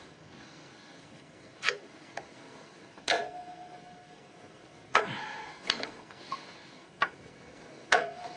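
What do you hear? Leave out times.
Snap ring pliers working a snap ring out of a golf cart's steel axle tube.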